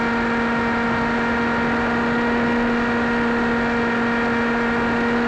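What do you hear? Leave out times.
Electric brushless motor and propeller of a Dynam Hawk Sky RC airplane running at a steady throttle in flight, heard from the plane's own onboard camera, as a steady hum of unchanging pitch over the rush of air.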